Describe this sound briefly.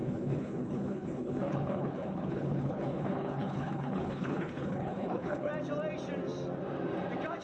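Large propeller aircraft engines droning steadily in a film sound mix.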